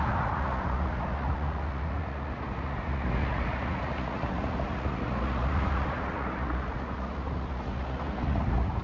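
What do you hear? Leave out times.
City street traffic.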